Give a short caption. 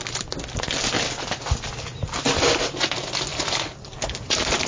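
Clear plastic packaging of cross-stitch kits crinkling and rustling in irregular bursts as one kit is lifted away and another laid down on a table.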